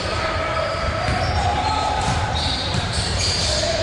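Echoing ambience of a game in a large gym: a steady low rumble with distant voices and occasional faint knocks.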